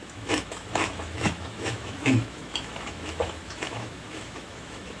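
Close-miked chewing of a bite of raw cucumber: a run of wet, crisp crunches, strongest in the first two and a half seconds and softer after.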